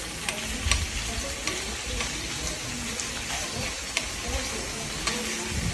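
Meat sizzling in a frying pan on a portable gas stove, a steady frying hiss. A few sharp clicks come as metal tongs turn the meat against the pan.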